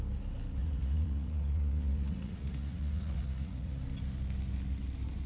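Doves and gizzard skewers sizzling on a charcoal grill grate, a fine hiss that grows stronger about two seconds in, over a steady low hum from an engine running.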